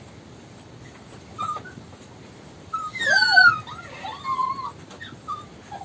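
Month-old toy terrier puppies squealing and yipping as they play-fight. A short call comes early, a louder run of high, wavering squeals about two and a half seconds in, then a few shorter yips.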